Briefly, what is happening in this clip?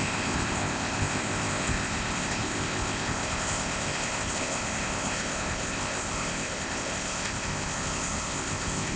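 Several diesel tractor engines running hard under heavy load, holding a steady note as they strain to pull a brick-laden trolley stuck in soft ground.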